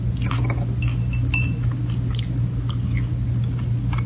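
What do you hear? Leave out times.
A person chewing and biting into a Tofurky broccoli and cheddar pocket with a hardish crust, giving scattered small crunchy clicks. A steady low hum runs under it.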